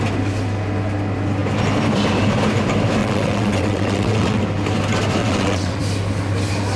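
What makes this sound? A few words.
laser printer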